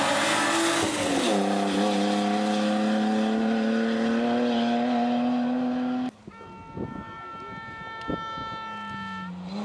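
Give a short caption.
BMW E36 3 Series rally car's engine run hard: held at high revs for stretches, with the pitch dropping and climbing again through gear changes and lifts. Several passes are cut together.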